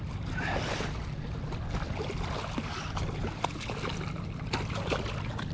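Wind rumbling on the microphone over water sounds around a kayak, with scattered small splashes and knocks.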